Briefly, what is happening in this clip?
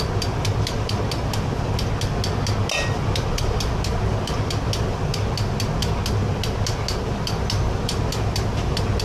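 Kitchen knife making quick repeated cuts into a peeled beetroot held in the hand.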